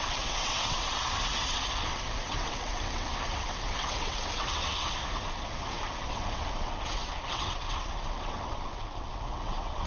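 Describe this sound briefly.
Car driving on a wet road in the rain: a steady hiss of tyres and rain over a low road and engine rumble.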